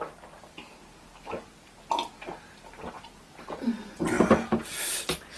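Two people drinking from glasses: small sips and swallows, then from about four seconds loud breathy sighs and mouth sounds after the drink.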